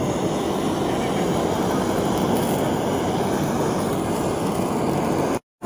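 Handheld kitchen blowtorch flame with a steady, loud rushing hiss as it sears slices of marbled beef. The sound breaks off completely for a split second just before five and a half seconds in.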